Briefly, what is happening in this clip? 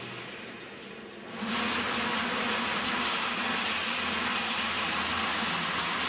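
High-speed wire mesh welding machine (3–6.5 mm wire) running.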